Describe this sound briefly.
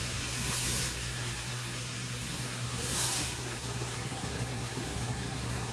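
Suzuki car engine running at a steady low hum just after being started.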